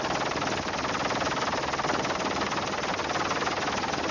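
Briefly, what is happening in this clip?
Steady drone of a helicopter heard from on board.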